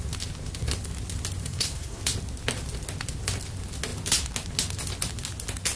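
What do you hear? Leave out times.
Fire crackling, with irregular sharp pops and snaps over a low steady rumble.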